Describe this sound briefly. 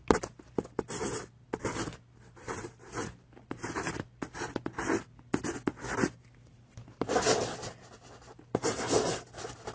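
Black felt-tip permanent marker scratching across paper in quick strokes as lines are drawn, with a few short pauses between strokes.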